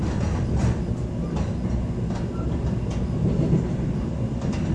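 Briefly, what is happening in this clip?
Passenger train running at speed, heard from inside the carriage: a steady low rumble of wheels on rails, with sharp clicks and knocks at irregular intervals.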